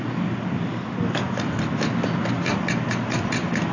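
Metal spoon beating eggs and sugar in a bowl, clicking against the bowl about five times a second from about a second in. The eggs are being beaten until the sugar dissolves.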